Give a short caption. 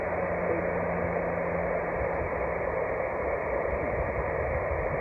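Yaesu FT-817 receiver audio while tuning across the 20-metre amateur band in upper sideband: steady band hiss with mistuned single-sideband voices whose pitch shifts in steps as the dial moves.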